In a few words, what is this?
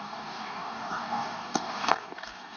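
cricket bat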